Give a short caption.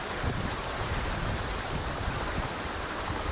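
Shallow mountain stream running over rocks: a steady rush of water.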